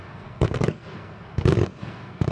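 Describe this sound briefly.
Daytime fireworks display.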